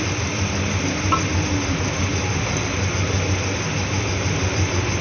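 Beaten eggs sizzling steadily in hot oil in a steel kadhai, just poured in to fry.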